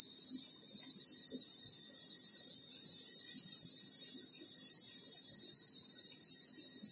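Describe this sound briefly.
Steady, shrill chorus of insects singing without a break.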